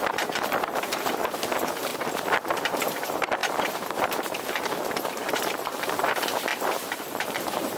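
A sailing ship under way heard from on deck: a steady rushing noise with rapid, irregular clattering and knocks.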